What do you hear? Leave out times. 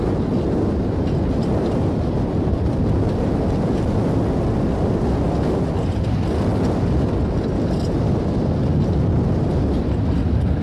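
Steel suspended roller coaster in motion: the train rumbling along its track with wind rushing over the microphone, a loud, steady noise.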